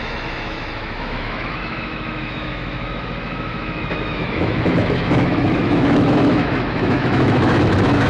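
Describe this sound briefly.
Crane-fed mobile wood chipper's engine and hydraulics running steadily, with a whine that rises and falls in pitch as the loading crane moves.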